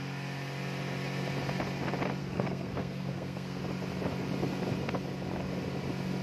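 A 60 hp outboard motor running steadily as it drives the speedboat at speed, with wind buffeting the microphone.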